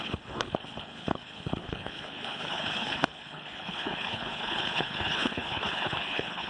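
Hooves of a pair of Ongole bulls and their plough sloshing and splashing irregularly through flooded paddy mud, over a steady rushing background noise.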